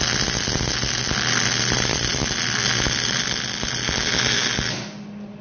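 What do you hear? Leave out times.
MIG (GMAW) welding arc on steel, fed with 0.035 ER70S-6 wire, giving a steady crackling sizzle through one long continuous bead.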